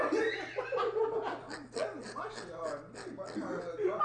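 Several men laughing and chuckling, mixed with bits of indistinct talk.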